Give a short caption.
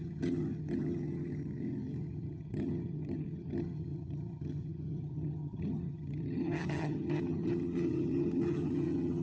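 Honda CRF150L dirt bike bored up to 266 cc with a BRT engine kit, its single-cylinder four-stroke engine revving hard and easing off again and again as it rides around and wheelies.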